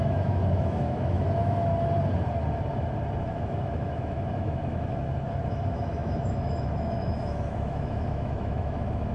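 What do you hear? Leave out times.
Inside a Neoplan AN459 articulated diesel bus on the move, its Caterpillar C9 ACERT inline-six running with a steady whine over the rumble.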